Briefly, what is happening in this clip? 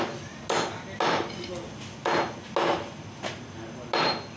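Heavy meat cleaver chopping through raw chicken into a wooden chopping block.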